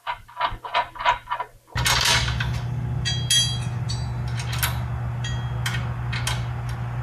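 Light metallic clicks and clinks of bolts, nuts and washers being handled and fitted by hand on a steel plate and seat swivel base. A few clinks ring briefly. A steady low hum sets in about two seconds in.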